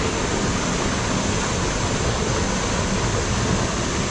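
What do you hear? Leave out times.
Steady rushing of shallow river water.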